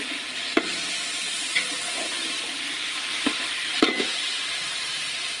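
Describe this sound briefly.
Chicken pieces sizzling in oil in a large aluminium pot, a steady hiss.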